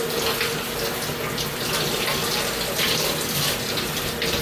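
Cold water running from a kitchen faucet over squirrel carcasses being rinsed by hand in a stainless steel sink, a steady faint stream with small splashes.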